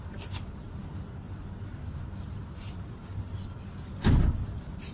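A steady low hum with two light clicks about half a second in, then a single loud thump about four seconds in.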